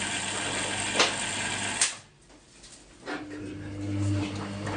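Hoover HTC247 top-loading washing machine early in a cottons wash: the hiss of water filling runs steadily, then cuts off sharply with a click about halfway through. About a second later, after another click, the machine's motor starts with a steady low hum.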